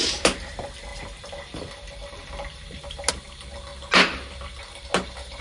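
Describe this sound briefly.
Wood fire crackling in a wood-burning stove: a handful of sharp, irregularly spaced pops.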